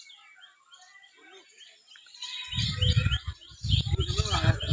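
Birds chirping, faint at first. From about three seconds in, a louder, irregular low rumble in gusts joins them.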